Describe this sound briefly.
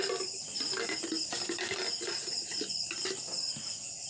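Crickets chirping steadily, with scattered light clicks and knocks from a plastic paint container being handled.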